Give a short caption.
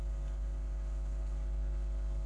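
Steady electrical mains hum picked up by the recording: a low, unchanging buzz with many even overtones.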